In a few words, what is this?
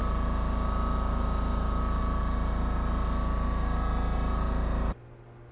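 machine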